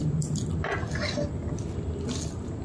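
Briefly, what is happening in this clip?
Wet eating sounds of rice and mutton curry eaten by hand.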